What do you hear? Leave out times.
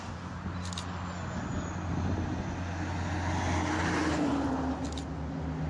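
Southern Pacific 4449, a GS-4 4-8-4 steam locomotive, and its train.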